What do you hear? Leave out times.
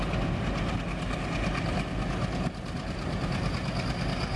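ALCO-type diesel locomotives, one idling close by and one approaching, running with a steady low drone.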